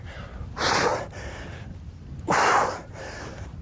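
A man's sharp, forceful exhalations with the effort of kettlebell swings, twice, about a second and three quarters apart.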